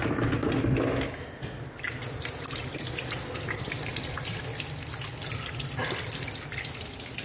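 Two clacks from a wall-mounted soap dispenser being pressed, about a second apart, then a tap running steadily with water splashing over hands into a washbasin.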